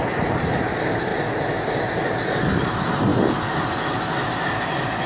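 Goods train rolling past on the adjacent track: a steady rumble of wheels on rail with clattering, hauled by a diesel locomotive. The noise swells briefly about two and a half to three and a half seconds in.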